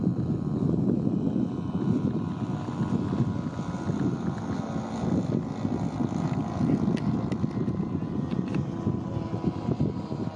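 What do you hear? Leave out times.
Lazer 25cc petrol engine and propeller of a scratch-built 82-inch RC Chipmunk model plane droning steadily as it flies overhead.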